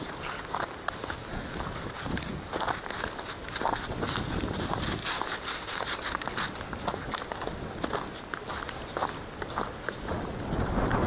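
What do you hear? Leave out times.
A person's footsteps walking on a snowy path, a long run of short, irregular steps.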